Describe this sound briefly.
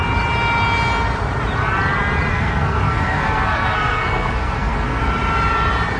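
Twin electric motors and propellers of a Sky Hunter 230 RC flying wing whining in flight, the pitch rising and falling as the throttle is varied to steer.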